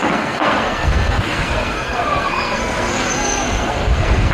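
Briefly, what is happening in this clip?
City street traffic noise with a few sharp clicks and a couple of slowly falling whines.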